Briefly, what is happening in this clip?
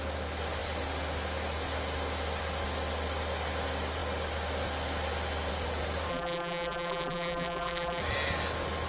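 Engine of the lifting machine running steadily while it holds a concrete septic tank suspended on its hook.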